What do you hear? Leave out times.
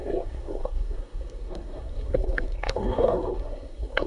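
Underwater sound picked up by a camera just plunged into the sea.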